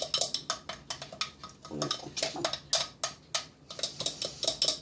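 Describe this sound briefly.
Countertop blender with a glass jar running steadily, blending banana pancake batter.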